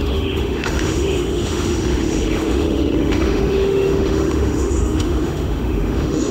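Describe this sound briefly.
Outdoor park ambience: small birds chirping in the trees over a steady low background hum.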